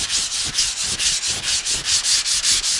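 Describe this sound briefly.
Sandpaper rubbed by hand in fast, even back-and-forth strokes over a primed car fender, a rapid rhythmic scratching as the guide coat is sanded off the primer to show up low spots.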